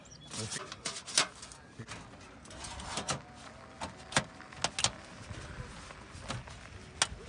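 Steel roofing pieces being worked and fitted by hand: a series of sharp knocks and clicks, irregularly spaced, as the metal valley and metal shingles are spread with a hammer and pressed together.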